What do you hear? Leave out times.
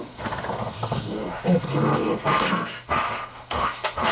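A Jack Russell terrier and a springer spaniel play-fighting.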